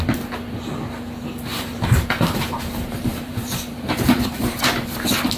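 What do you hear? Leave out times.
Two dogs play-fighting.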